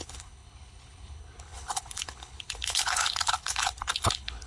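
Plastic foil wrapper of a hockey trading-card pack being torn open by hand, crinkling in quick bursts. It starts about two seconds in and is loudest about three seconds in.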